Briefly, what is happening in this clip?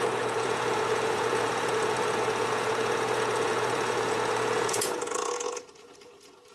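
Film projector running with a steady mechanical whirr and hum.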